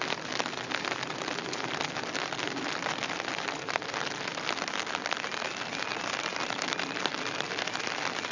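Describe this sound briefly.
Steady rain hiss throughout.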